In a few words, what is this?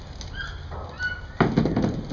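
plastic ball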